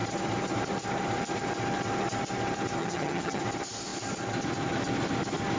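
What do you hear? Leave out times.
Train of ballast hopper wagons rolling slowly along the track, dropping crushed-stone ballast from their bottom doors. The rumble of the wagons and the pouring gravel stays steady, with a constant hum running through it.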